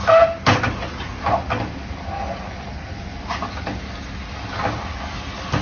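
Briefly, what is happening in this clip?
Metal spatula scraping and knocking against a stainless steel kadai as chicken pieces in thick masala are stirred and turned. The scrapes and knocks come at irregular intervals.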